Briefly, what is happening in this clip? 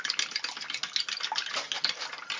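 Metal fork whisking beaten eggs in a ceramic dish.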